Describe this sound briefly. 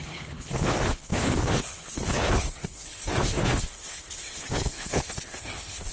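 Oxy-fuel gas welding torch hissing steadily as its flame heats and welds a rusted scooter silencer.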